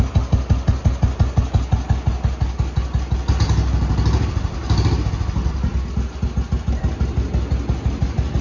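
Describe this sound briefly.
A 1961 Royal Enfield Bullet 350's single-cylinder four-stroke engine idling slowly with an even, regular beat, its idle turned down at the idle screw of the freshly restored AMAL 375 Monobloc carburettor.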